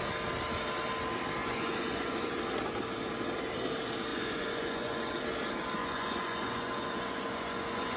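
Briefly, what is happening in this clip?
iRobot Roomba i7 robot vacuum running across a hardwood floor.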